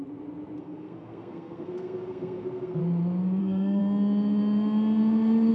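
Engine running and slowly rising in pitch and loudness, with a second, louder engine note joining about three seconds in; both drop in pitch and cut off at the very end.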